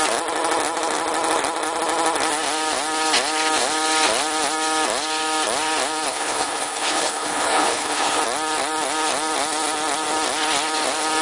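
Pressure washer running with a buzzing hum whose pitch wavers up and down a couple of times a second, under the hiss of the water jet spraying onto a steel sawmill frame.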